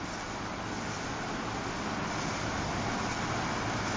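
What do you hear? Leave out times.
Steady rumble of a motor vehicle's engine and road noise, growing steadily louder as it draws near.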